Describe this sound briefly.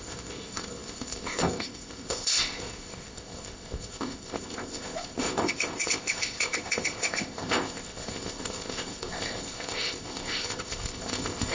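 A herd of goats milling and stepping about on a dirt yard, with light shuffling throughout.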